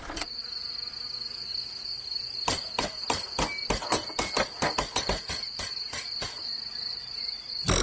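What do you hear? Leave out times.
Steady, high-pitched chirring of insects, with bursts of rapid clicking breaking in several times.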